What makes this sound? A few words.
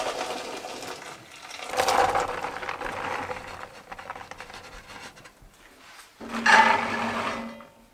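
boiling water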